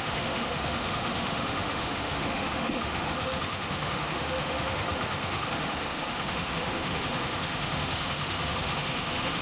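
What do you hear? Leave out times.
Single-cylinder, fan-cooled KOOP 192 diesel engine of a 1-ton mini excavator running steadily.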